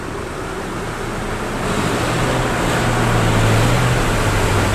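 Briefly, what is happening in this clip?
Daihatsu Rocky 4x4 engine working hard as it drives through a muddy puddle, growing louder as it comes closer, with mud and water churning under the tyres.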